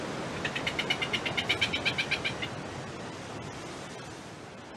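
Surf washing over rocks as a steady rush that slowly fades. About half a second in, a bird gives a rapid rattling call of about nine notes a second, lasting some two seconds.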